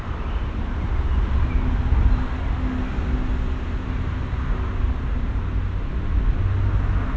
berlin, mariendorfer damm: spielplatz - the city, the country & me: playground
small park with playground nearby noisy street, birds vs. cars
the city, the country & me: june 8, 2012